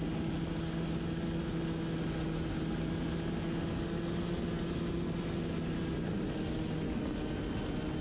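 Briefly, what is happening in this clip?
Racing kart engine running at speed on track, heard onboard with wind noise.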